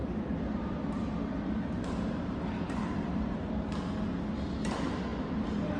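Badminton rackets striking a shuttlecock in a rally: about six sharp hits, roughly one a second, echoing in a large gym hall over a steady low hum.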